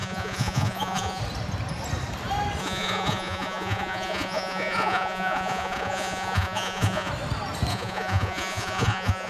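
Basketball bouncing on a hardwood gym floor in scattered thuds, over a steady background of indistinct voices from people around the court.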